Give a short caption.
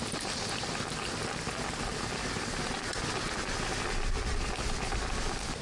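A metal ladle clinks now and then against a stockpot and a bowl as stew is served.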